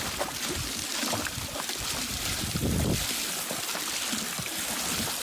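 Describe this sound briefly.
Garden hose on its jet-stream setting spraying a steady stream into pool water, an even splashing hiss.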